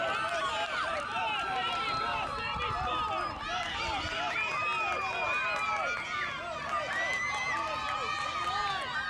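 Softball spectators and players shouting and cheering at once, many high voices overlapping while runners circle the bases, with a long high yell about four seconds in.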